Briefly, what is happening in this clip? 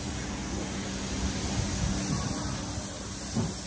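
Paint spray gun hissing steadily as it sprays red paint onto a brake caliper, with a steady low hum underneath.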